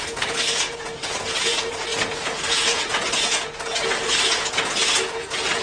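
Wooden treadle loom weaving in a steady rhythm: a swish about once a second as the work goes on, with a faint steady tone beneath.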